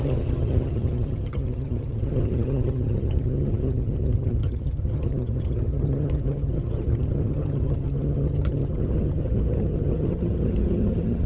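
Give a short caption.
Audi RS4 B5's twin-turbo V6 driven hard, heard from inside the cabin over a heavy rumble of road and wind noise.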